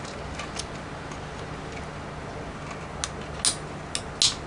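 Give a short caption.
Scattered sharp clicks and snaps as pliers pry and clip at the plastic LED cover inside a DJI FPV drone's motor arm.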